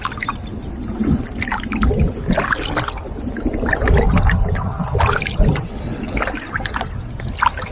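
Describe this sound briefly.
Kayak paddling: the paddle blades dip in and out with repeated irregular splashes and drips.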